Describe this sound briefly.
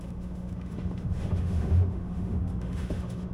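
A steady low mechanical hum on the water, with scattered knocks and rattles of gear being handled on the kayak.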